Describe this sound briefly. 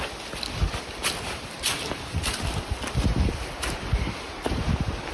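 Footsteps on a dirt and leaf-covered forest trail.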